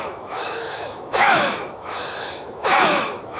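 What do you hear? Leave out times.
Bhastrika (bellows breath) pranayama: forceful, rhythmic breathing through both nostrils.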